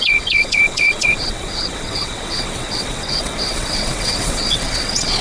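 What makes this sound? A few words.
birds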